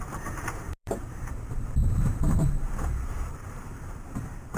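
Handling noise from cleaning a varnished wooden door with a cloth: a few dull knocks against the wood about two seconds in and light clicks near the end, over a low rumble.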